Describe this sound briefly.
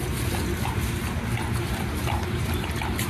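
Dogs milling about together on dry dirt: faint, irregular short clicks and scuffs, with no barking, over a steady low rumble.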